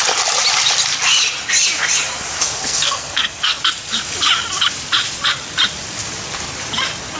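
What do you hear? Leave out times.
A steady low background hiss.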